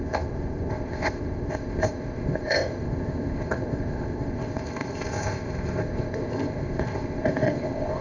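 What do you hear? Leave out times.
Table-top food handling.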